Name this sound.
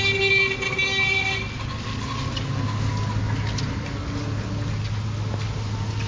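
vehicle horn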